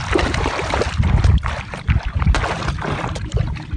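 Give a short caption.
Shallow muddy water splashing and sloshing as people wade through it and churn and scoop it by hand and with a stick, in irregular splashes and drips.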